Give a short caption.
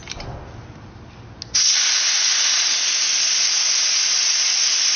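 Air rushing out of an off-road tire through an Apex RPV rapid air-down valve stem with its pull tab open.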